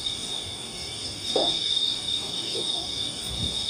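Crickets chirping steadily in a faint high continuous drone, with a couple of soft knocks of a utensil against a pot.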